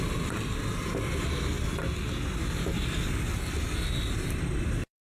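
Steady rushing background noise with a few faint clicks from small plastic robot parts being handled on a table. The sound cuts off suddenly to dead silence a little before the end.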